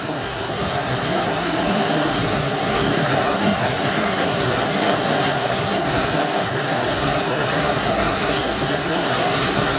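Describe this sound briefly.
JR Freight EF210 electric locomotive moving off slowly with a freight train, a steady mechanical rumble under a faint whine from its inverter and traction motors.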